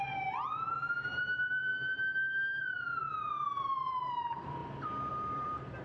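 Emergency vehicle siren sounding one long wail: a brief dip, a sharp rise, then a slow fall until it stops. Then a fire truck's reversing alarm beeps steadily, about once a second, over a low engine rumble.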